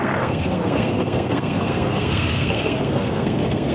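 Auto-rickshaw engine running steadily while the vehicle drives at speed, heard from inside the open cab, with wind noise on the microphone and road rumble.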